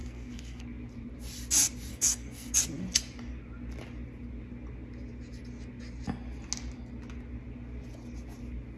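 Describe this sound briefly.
Hand-squeezed rubber bulb air blower puffing air onto wet alcohol ink on paper.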